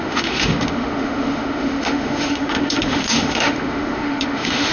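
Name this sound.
curtain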